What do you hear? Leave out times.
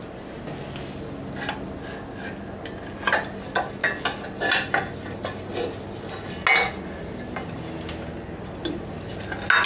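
Metal clinks and knocks of hand tools and bolts while a motorcycle's front fender is unbolted. They come one at a time.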